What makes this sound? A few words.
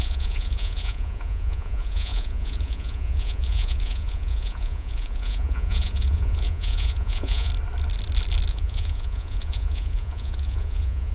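car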